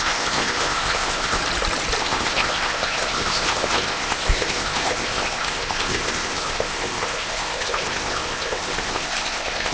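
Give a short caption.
Steady running water, an even rushing hiss with no breaks or changes in level.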